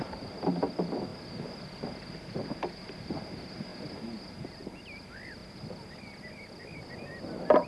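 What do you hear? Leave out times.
Insects chirring in a steady, high, pulsing drone.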